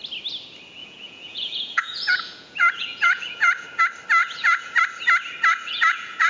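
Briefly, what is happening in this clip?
Wild turkey yelping.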